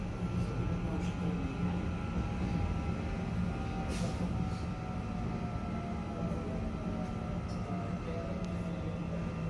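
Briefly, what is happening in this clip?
Korean-built Cairo Metro Line 1 train heard from inside the car while it runs. There is a steady low rumble from the wheels and track, and a thin electric motor whine over it that slowly slides down in pitch. A few short clicks and knocks come from the car.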